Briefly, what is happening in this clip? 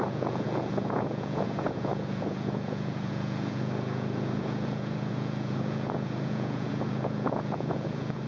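Tow boat's engine running steadily under way, a continuous low drone, with wind buffeting the microphone and rushing water.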